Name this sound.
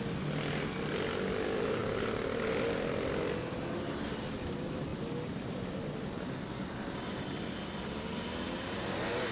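moped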